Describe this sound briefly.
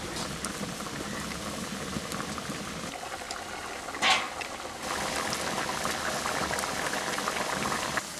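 A curry simmering and sizzling in a steel kadai over a fire.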